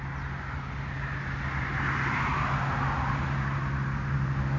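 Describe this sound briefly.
Road traffic passing close by.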